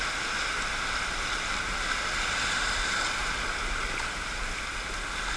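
Steady rush of whitewater in class III river rapids around a paddle raft.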